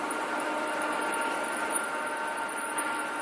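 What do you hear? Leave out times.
KORAIL 7400-class diesel-electric locomotive hauling a freight train toward the listener: a steady mechanical whine and drone that grows louder as it nears.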